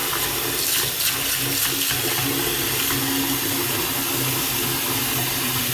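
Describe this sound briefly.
Water running steadily from a tap into a stainless steel sink, splashing over a baby monkey being scrubbed by hand.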